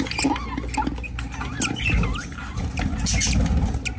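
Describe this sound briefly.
Short squeaky budgerigar chirps, several rising and falling, over scratching and rustling of wood shavings as the hen shifts about the nest box and climbs out.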